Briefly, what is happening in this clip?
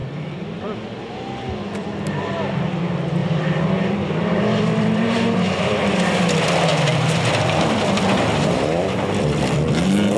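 A pack of folkrace cars racing on a dirt track: several engines rev up and down through the gears and overlap as the cars pass.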